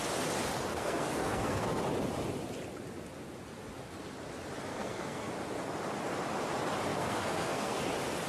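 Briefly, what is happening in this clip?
Ocean surf on a beach: waves breaking and washing in.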